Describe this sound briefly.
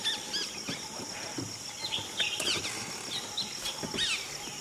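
Wild birds chirping: many short, quick falling calls overlapping throughout, over a steady high thin hum.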